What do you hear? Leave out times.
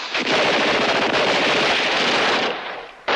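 Heavy gunfire in a staged WWII firefight: rifles and automatic weapons firing almost without a break, in long stretches separated by a few brief lulls.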